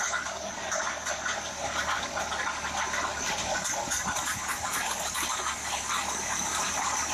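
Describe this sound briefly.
John Deere tractor engine running under load as its mounted trencher digs through dry soil, with a steady rattle of clods and stones thrown off by the digging rotor.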